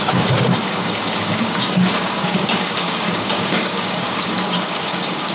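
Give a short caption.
Washing up at a kitchen sink: water running from the tap while dishes and utensils knock and clatter against the sink and each other.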